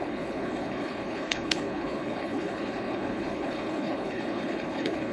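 Steady fan-like whirring hiss, with two light clicks close together about one and a half seconds in and another near the end.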